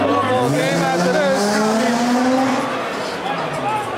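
A motor vehicle's engine revving up, its pitch climbing steadily for about three seconds before it fades, over the murmur of a crowd.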